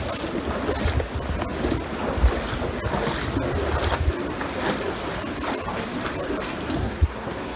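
Muddy floodwater sloshing and splashing as someone wades through it, with a few short low thumps, the loudest about two seconds in.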